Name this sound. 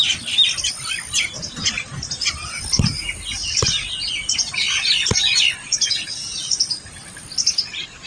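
birds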